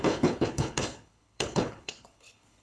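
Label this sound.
sanding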